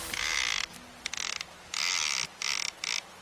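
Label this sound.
fishing reel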